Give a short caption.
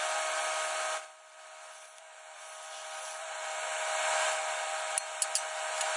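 A metal-cutting torch hissing with a steady tone as it cuts through the steel ring of a trommel drum.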